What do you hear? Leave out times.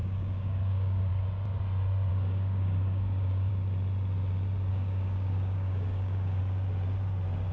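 John Deere tractor engine running at a steady speed, a deep even drone.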